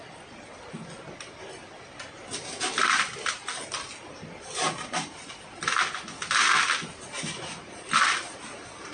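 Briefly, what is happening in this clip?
Gritty bonsai soil crunching and scraping as a wooden stick rakes through it in a plastic pot to loosen the root ball.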